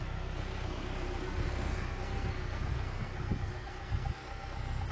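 Tractor engine idling steadily, with a brief dip in loudness a little past the middle.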